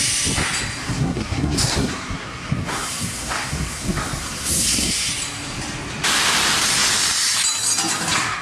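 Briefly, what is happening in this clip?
Laser pipe-cutting machine cutting a thin-walled welded pipe.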